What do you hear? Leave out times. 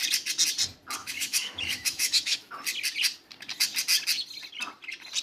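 Budgerigars chattering and warbling without pause, full of quick sharp chirps and squawks.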